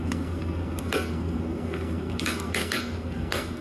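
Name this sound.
candles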